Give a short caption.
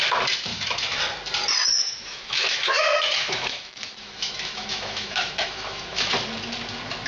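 Dogs on a tiled kitchen floor.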